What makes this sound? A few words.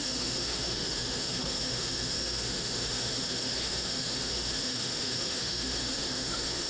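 water tap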